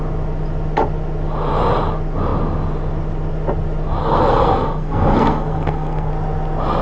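A person breathing close to the microphone inside a motorcycle helmet, several breaths in and out, over a steady low hum. There is one sharp click about a second in.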